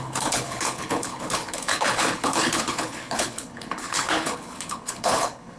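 Stiff clear plastic blister packaging being handled and pulled open, crackling and clicking in quick irregular bursts that die away near the end.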